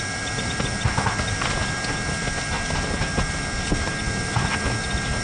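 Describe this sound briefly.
Irregular sharp taps and knocks from a roofer's boots and knees on the roof deck while he unrolls and presses down an SBS modified-bitumen membrane sheet.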